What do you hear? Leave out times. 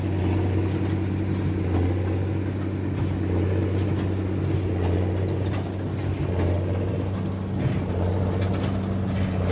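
Massey Ferguson 7495 tractor running steadily under load while pulling a New Holland BB940 large square baler that is baling hay.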